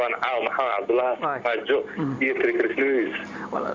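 Speech only: a man talking steadily.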